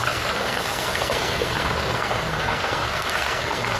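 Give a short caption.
Canola oil deep-frying a basket of freshly dropped raw russet potato fries: a steady, dense sizzling and crackling as the water in the wet fries flashes off to steam.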